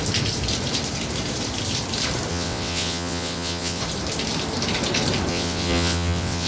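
Heavy rain pouring onto a wet concrete rooftop terrace: a steady hiss of rain with many sharp, close drop hits.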